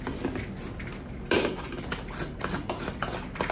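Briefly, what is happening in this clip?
Kitchen handling sounds: foil packets crinkling and small items knocking against a glass jar, with scattered sharp clicks and knocks.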